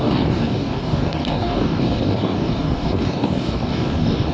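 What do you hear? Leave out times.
Wind buffeting the microphone of a bicycle-mounted action camera at racing speed, about 40 km/h: a steady, heavy rumble.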